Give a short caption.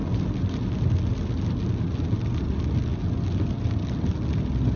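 Car driving at highway speed on a rain-wet road, heard from inside the cabin: a steady low rumble of tyres and engine.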